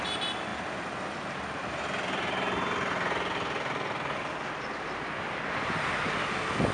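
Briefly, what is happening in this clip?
Road and traffic noise from cars and scooters driving in a slow convoy, heard from a moving vehicle.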